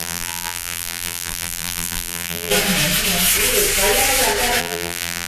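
A chalkboard being wiped clean with a board eraser: a run of short rubbing strokes against the board.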